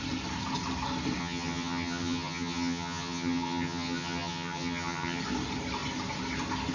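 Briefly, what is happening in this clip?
Water swirling down an unclogged sink drain in a whirlpool vortex: a steady rush of flowing, draining water with a faint, even hum.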